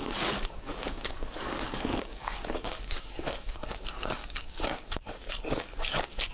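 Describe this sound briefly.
Ice chunks coated in matcha powder being bitten and crunched in the mouth: many quick, irregular crisp cracks of breaking ice.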